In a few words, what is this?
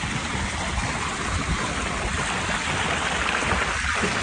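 ambient noise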